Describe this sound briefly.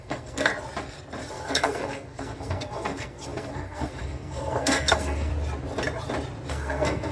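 Steel ladle stirring rice cooking in water in a stainless steel saucepan, with repeated clinks and scrapes of metal against the pan.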